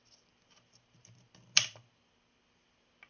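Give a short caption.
Hands handling the opened plastic housing and internal parts of a Milwaukee M18 impact driver: scattered light clicks, taps and scrapes of plastic against plastic and against the wooden bench.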